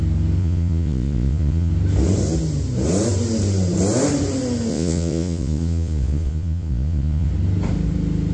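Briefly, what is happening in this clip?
4th-generation Nissan Maxima V6 with headers, Y-pipe and straight-pipe exhaust idling steadily.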